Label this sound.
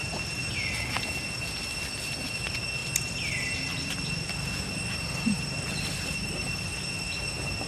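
monkey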